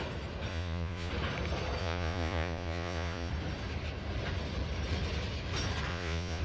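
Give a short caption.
Freight train rolling past close by.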